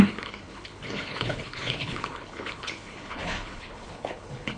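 Chewing a mouthful of fried calamari: quiet, wet mouth sounds and scattered small clicks.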